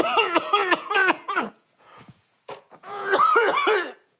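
A man's wailing, sobbing cries in two runs, his eyes stung by a freshly diced onion, ending in a short cough.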